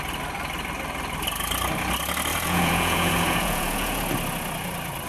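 ACE 550 NG tractor's diesel engine running, getting louder and working harder for a couple of seconds midway as the front loader's hydraulics tip a bucket of soil, then easing back.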